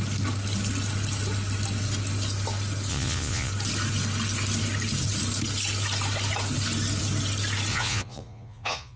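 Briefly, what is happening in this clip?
Kitchen tap running into a stainless steel sink, water splashing over hands and a soapy sponge as it is scrubbed and rinsed, over a steady low hum.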